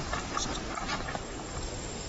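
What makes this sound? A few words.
insect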